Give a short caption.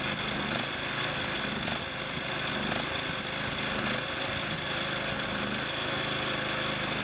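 Small engine of a Mametora MC 185 SB two-wheeled walk-behind tractor running steadily while it pulls a reversible plough through garden soil.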